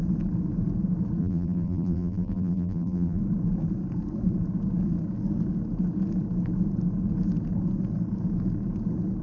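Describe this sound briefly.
Steady low rumble of a bicycle ride on a paved path: wind buffeting the action camera's microphone and tyres rolling over asphalt.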